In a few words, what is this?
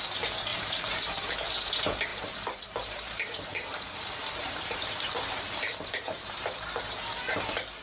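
frying onions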